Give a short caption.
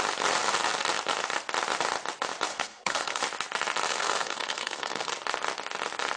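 Strings of firecrackers going off in a rapid, continuous crackle of bangs.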